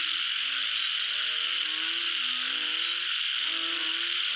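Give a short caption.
A chorus of many frogs calling after rain: short low croaks repeated rapidly and overlapping from several frogs, over a dense, steady high-pitched chorus.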